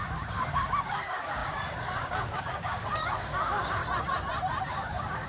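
Continuous high-pitched snickering laughter.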